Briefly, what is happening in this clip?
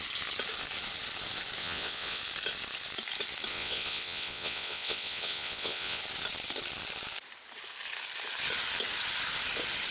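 Red paste and beef frying in hot oil in a steel wok, a loud sizzle with clinks of a metal ladle stirring against the pan.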